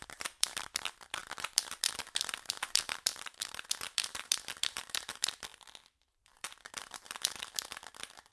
SPRAY NOISE
Sound of the shake of a spray can recorded with a Tascam DR 40
SPRAY, AEROSOL, CAN